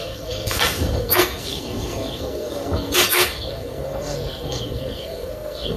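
Handling noises from planting pepper seedlings by hand: a few short, sharp crackles or clicks, the loudest a pair close together about three seconds in.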